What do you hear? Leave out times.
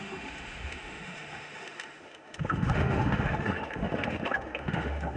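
Underwater sound through a camera housing: a diver's breathing.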